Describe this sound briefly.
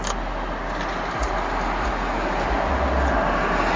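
Road traffic heard from inside a parked car.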